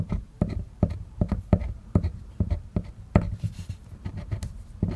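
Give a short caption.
Thick Diamond colored pencil scratching on kraft paper in short, quick strokes as it draws small petals.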